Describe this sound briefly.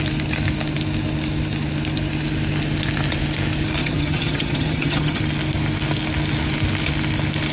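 Thin slices of beef brisket and chunks of green onion sizzling in oil in a frying pan, with frequent crackles and pops as the fat spatters. A steady low hum runs underneath.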